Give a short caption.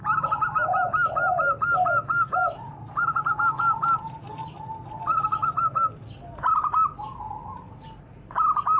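Zebra doves (perkutut) cooing.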